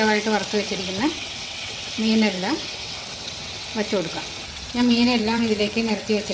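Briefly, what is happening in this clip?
Steady sizzle of fish and masala frying in a pan.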